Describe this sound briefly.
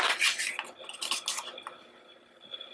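Pages of a glossy album photo book being turned and handled, the paper rustling in about four bursts with short quiet gaps between.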